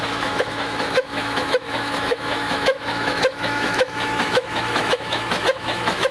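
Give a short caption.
Old horizontal black oil engine with heavy flywheels running slowly.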